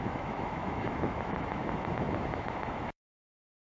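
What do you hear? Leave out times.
Wind buffeting the camera microphone in low, rumbling gusts over a steady hiss.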